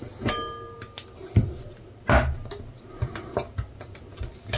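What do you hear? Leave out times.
Irregular small metallic clicks and taps as lure wire is handled and bent with hand tools.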